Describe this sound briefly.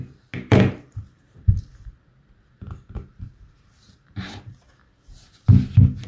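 Kitchen knives cutting carrot on a plastic cutting board: irregular cutting strokes and knocks of the blade on the board, a few of them sharp and loud.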